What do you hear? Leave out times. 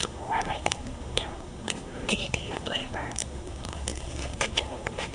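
A person chewing and biting a cheeseburger and fries close to the microphone: continuous wet, sticky mouth sounds with many irregular clicks and soft crunches.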